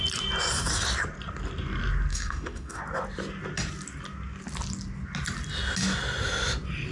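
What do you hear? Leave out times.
Close-miked eating: chewing with small wet clicks, and a few longer slurps of spicy noodles.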